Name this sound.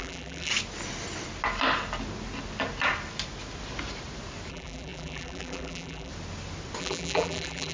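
drill press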